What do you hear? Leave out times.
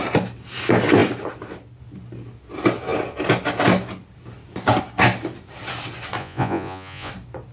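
A knife blade slitting packing tape and scraping along a cardboard box, with rubbing, scraping and a run of knocks and clicks as the box and its flaps are handled.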